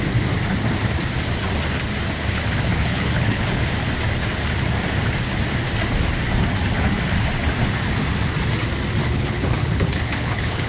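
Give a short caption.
Heavy rain falling on a fishing boat's deck, pattering steadily over the low hum of the vessel's engine and deck machinery, with a steady high whine.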